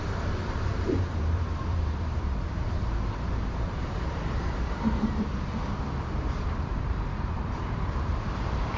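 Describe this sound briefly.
City street traffic: a steady low rumble of passing motor vehicles.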